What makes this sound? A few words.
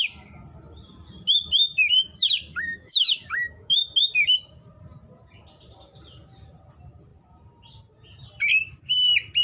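magpie-robin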